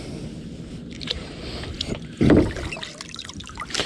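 Steady low noise of water and wind around a plastic kayak as a magnet-fishing rope is hauled up by hand. A few faint knocks are heard, then one louder dull thump about two and a half seconds in.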